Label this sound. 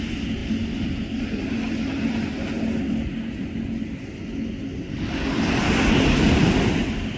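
motorboat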